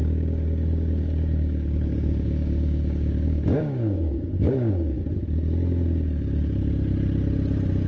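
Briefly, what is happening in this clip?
Straight-piped sport bike exhaust running loud at steady revs.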